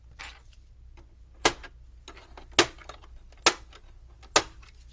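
Four sharp clicks, about a second apart, as a metal pry tool works along the edge of an HP 24 all-in-one's touch screen to pry it loose from its frame.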